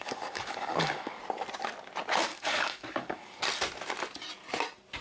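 Cardboard boxes and plastic packaging of diamond-painting kits rustling, crinkling and scraping as they are handled, in irregular strokes with a few louder rustles.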